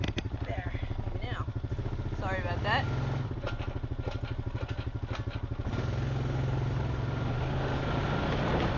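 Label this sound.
ATV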